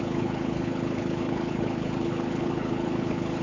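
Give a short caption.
Harbor Freight Predator 3500 inverter generator's single-cylinder engine running steadily under a load of about 13 to 14 amps, around half its capacity, powering an RV air conditioner.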